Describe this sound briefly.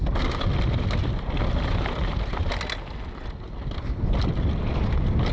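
Specialized Demo 8 downhill mountain bike rolling fast down a dirt and gravel trail: steady rumble of tyres over the loose surface and wind on the microphone, with frequent sharp knocks and rattles as the bike hits bumps.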